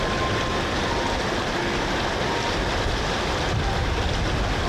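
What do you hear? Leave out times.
Wind buffeting the microphone.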